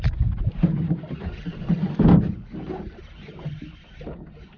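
Irregular knocks and thuds in a small fishing boat as a hooked trout is played in, the loudest a heavy thump about two seconds in.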